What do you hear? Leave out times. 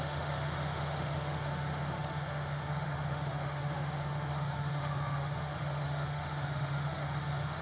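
GAM combine harvester running steadily as it cuts rice.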